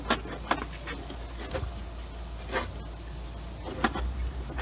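Several short clicks and scrapes of hard plastic parts as the drive belt and white plastic pulley wheels are worked off a Dolphin Nautilus robotic pool cleaner, over a steady low rumble.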